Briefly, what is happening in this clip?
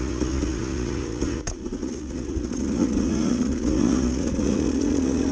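Dirt bike engine ridden on a trail.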